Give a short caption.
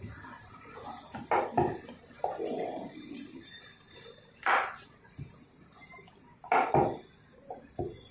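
Scattered knocks and taps of a rolling pin and dough on a rolling board while puri dough is folded and rolled out.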